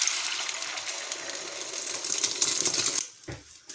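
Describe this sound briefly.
Beaten eggs sizzling in a hot rectangular egg pan on a gas burner.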